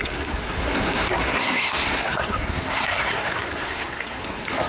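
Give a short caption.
Small waves washing in and out over a shallow pebble shore.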